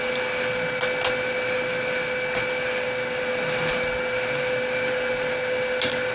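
A handful of sharp little clicks and taps as small screws and a steel Allen wrench are handled against the plastic chassis brace and wheelie bar, two of them close together about half a second in, over a steady faint hum.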